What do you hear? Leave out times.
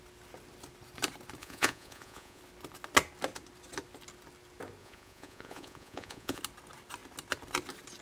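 Irregular small clicks and taps of a circuit board being handled and fitted back onto a car CD player mechanism.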